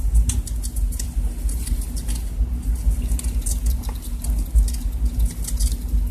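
Pet rat nibbling salad from a glass bowl: quick, irregular crisp clicks of its teeth working the shredded leaves, over a steady low background hum.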